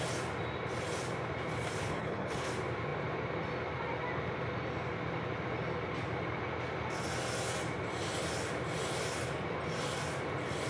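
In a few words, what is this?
scraping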